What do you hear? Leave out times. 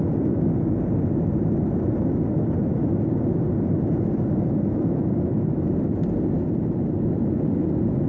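Steady low rumble of a jet airliner's engines and its rolling along the ground, heard from inside the passenger cabin.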